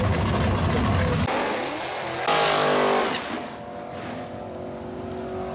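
Drag car engine rumbling loudly, then revving up about one and a half seconds in to a brief, very loud burst of high revs for just under a second. After that the engine settles to a quieter, steady note.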